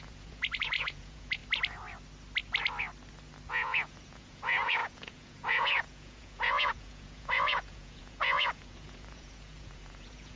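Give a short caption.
Quail calling.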